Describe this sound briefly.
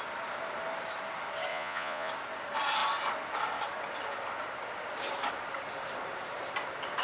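Steel rods and fittings of a chalk-making machine clinking and knocking together as they are handled during assembly.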